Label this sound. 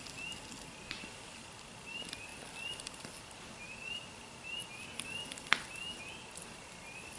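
frogs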